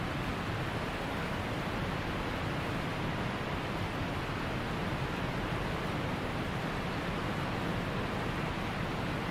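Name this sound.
noise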